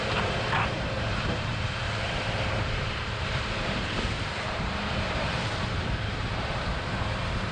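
Outboard motor pushing a fishing boat at speed, a steady low drone under heavy wind buffeting on the microphone and the rush of the wake.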